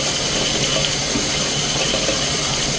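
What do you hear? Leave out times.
Stuart S50 steam mill engine running smoothly and very quietly on steam from a gas-fired Stuart 501 boiler: a steady hiss with faint light ticks and no clatter or piston slap.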